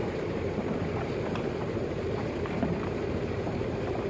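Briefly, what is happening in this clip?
Hyundai crawler excavator's diesel engine running steadily under load while the arm and bucket dig soil.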